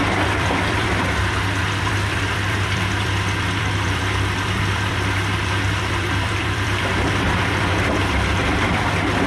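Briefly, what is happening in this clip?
Hotpoint NSWR843C washing machine in its final rinse: the drum tumbles the wet load, water sloshing and splashing, over a steady low hum.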